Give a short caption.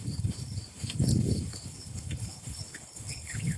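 Insects chirping in a fast, even pulse over the low thumps of footsteps on a stone trail.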